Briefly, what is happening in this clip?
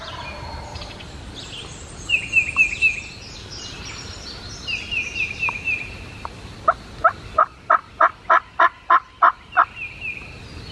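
Turkey yelping.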